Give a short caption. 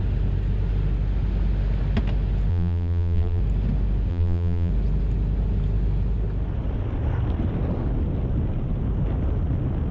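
Fishing boat's engine running with a steady low drone.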